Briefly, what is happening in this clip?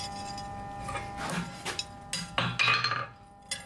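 Hand hacksaw cutting a steel rod held in a bench vice.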